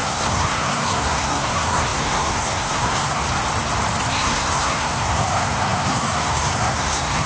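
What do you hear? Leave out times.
Small garden water fountain splashing steadily, its jet of droplets falling back with a continuous patter.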